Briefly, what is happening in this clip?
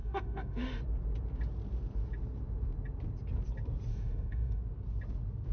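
Tesla's cabin warning chime.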